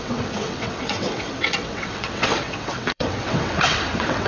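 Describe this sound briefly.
Light clicks and ticks of a detached plastic fuel filler door and its metal hinge being handled and turned over.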